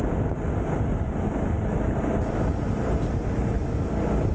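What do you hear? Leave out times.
TVS Apache RR 310 motorcycle on the move: the engine running steadily under wind rush on the camera microphone.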